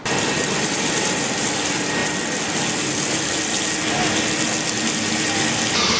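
Steady machine-shop noise from a large lathe turning a forged steel shaft, with a constant hiss of cutting. It starts abruptly just after the opening and shifts in character near the end.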